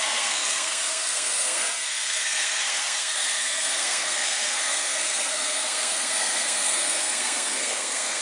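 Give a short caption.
Twin Jetcentral Super Eagle model turbine engines (about 30 lb thrust each) of a large RC F-4 Phantom running, a loud jet hiss with a thin high-pitched whine.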